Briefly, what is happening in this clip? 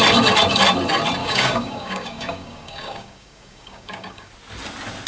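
Hands working on a small bandsaw's blade and guides: a few sharp clicks and knocks, and two longer stretches of rubbing and scraping.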